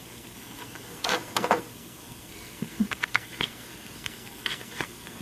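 A cat's paws on a computer tower and tissue box: two short rustles a little over a second in, then a scatter of light taps and clicks on the hard plastic case.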